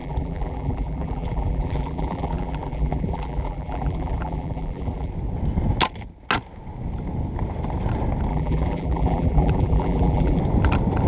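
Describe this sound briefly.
Mountain bike descending a forest dirt trail: steady wind noise on the helmet camera's microphone and tyre rumble, with scattered rattles and knocks from the bike over the rough ground.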